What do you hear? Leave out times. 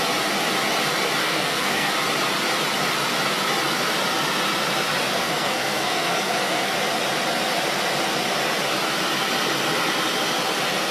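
Blow dryer running steadily, blowing on a canvas to dry thick wet paint.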